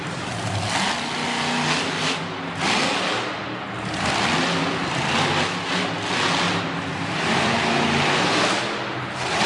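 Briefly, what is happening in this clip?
Monster truck engine revving in repeated surges, its pitch rising and falling with the throttle.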